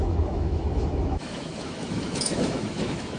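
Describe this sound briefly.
A 120-year-old open electric tram car running along its track: wheels clattering and clicking over the rails.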